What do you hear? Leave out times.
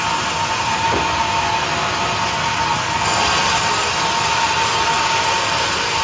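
Band sawmill cutting a teak log: a steady machine whine under a dense, high hiss of the blade in the hard wood.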